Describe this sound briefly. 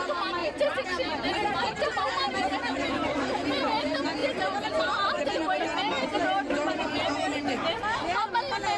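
A woman speaking Telugu in a tearful, breaking voice, close to the microphones.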